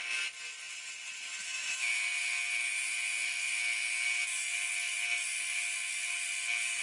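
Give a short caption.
A steel scriber scratching and clicking on a steel plate.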